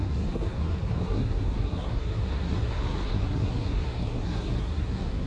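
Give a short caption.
Steady wind rush and tyre noise from a car driving along the road, with wind buffeting the microphone.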